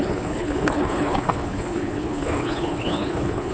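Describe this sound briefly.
Outdoor pond ambience.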